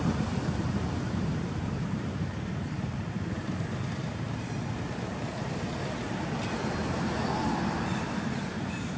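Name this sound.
road traffic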